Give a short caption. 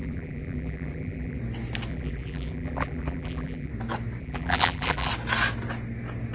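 Oracle cards being drawn from the deck and set upright in a row on a wooden board: scattered soft clicks, taps and slides of card stock.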